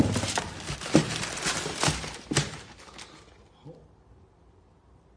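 Tissue paper crinkling and rustling, with a few sharp knocks from the cardboard shoebox, as a sneaker is lifted out. It dies away about three seconds in.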